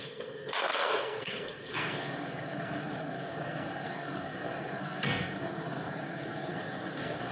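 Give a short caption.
Repeated scrubbing strokes of a wire fitting brush cleaning copper pipe.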